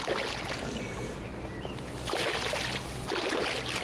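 A small jack pike thrashing at the surface at the bank's edge: a short splash early, then two louder splashes about a second apart near the end.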